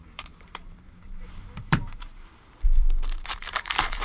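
A few sharp handling clicks, then a bump and a dense stretch of crinkling and tearing near the end as a plastic trading-card pack wrapper is torn open.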